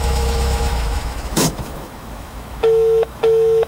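Telephone ringing tone: two short beeps of one steady pitch close together near the end, a double ring. Before it there is a faint steady hum and a click about one and a half seconds in.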